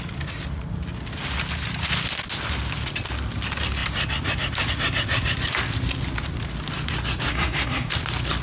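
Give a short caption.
Dry sticks being handled and cut with a small hand saw: wood scraping and rubbing, with dry leaf litter crackling. Irregular sharp cracks stand out.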